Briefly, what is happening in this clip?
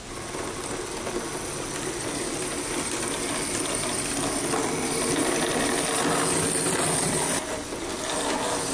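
Model electric locomotive (World Kougei 16-gauge model of the Ueda Kotsu ED25) running on its track: the motor and gears give a steady whine, with occasional clicks from the wheels.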